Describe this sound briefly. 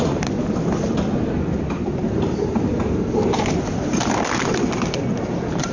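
Food-soiled plastic and a paper bag being dropped into a public trash bin.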